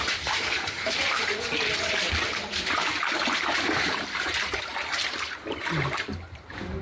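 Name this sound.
wading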